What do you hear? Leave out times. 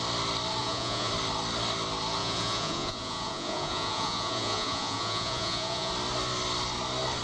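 Dirt bike engine under way.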